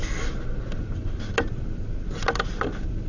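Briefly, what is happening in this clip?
Handling noise from a handheld camera: rubbing and a few sharp clicks over a low rumble.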